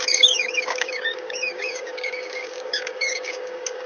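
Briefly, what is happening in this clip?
Rapid high-pitched squeaky chirps over a steady hum. The bass is cut away sharply, as in an added sound clip rather than the room's own sound.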